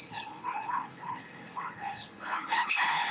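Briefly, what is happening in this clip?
Caged lovebirds chattering: a constant run of short, high chirps broken by loud, sharp shrieks.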